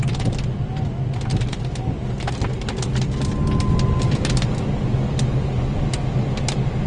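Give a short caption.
Steady tyre and road noise with a low hum inside a Tesla Model S cabin on a wet road, with scattered sharp ticks of rain hitting the car.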